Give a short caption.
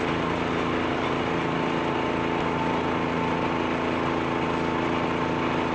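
Front-mounted tractor leaf blower running steadily, its small gas engine and fan blasting air across a leaf-covered lawn.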